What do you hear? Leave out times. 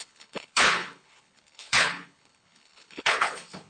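Claw hammer striking a Samsung smartphone on a wooden desk.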